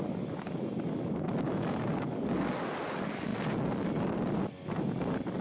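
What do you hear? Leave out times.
Heavy wind rush buffeting the microphone aboard a powerboat running at speed, mixed with water rushing past the hull.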